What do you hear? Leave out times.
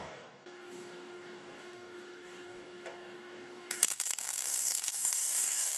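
MIG welder plug-welding car body sheet steel in a stop-start way.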